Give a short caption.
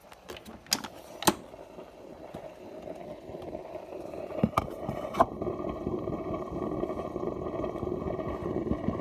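Hotpoint front-loading washing machine in its wash cycle, the drum turning and churning a very sudsy load with a steady whir.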